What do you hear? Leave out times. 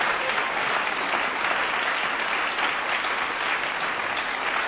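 Audience applauding steadily.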